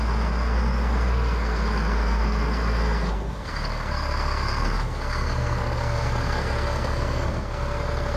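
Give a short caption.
Dump truck's Caterpillar 3126 inline-six turbo diesel engine running, its low drone shifting in pitch and level a few times, with a few short sharp sounds.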